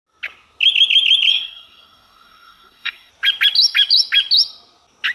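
Songbird singing: two short phrases of quick repeated chirps, about five notes each, each phrase led by a single short call note, with pauses in between.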